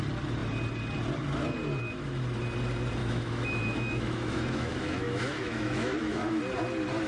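Ski-Doo snowmobile engine running at low revs, its pitch dipping briefly about one and a half seconds in and wavering near the end, while a short high beep repeats about once a second: the sled's reverse warning beeper.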